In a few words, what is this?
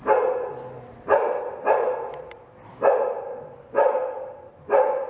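dog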